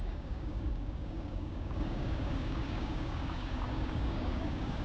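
Steady outdoor street noise: a low rumble with wind buffeting the microphone, joined by a louder hiss about two seconds in.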